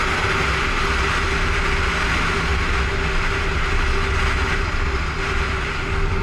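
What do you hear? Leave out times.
Honda motorcycle running steadily on the freeway, a constant engine note under wind and road noise on the bike-mounted camera's microphone.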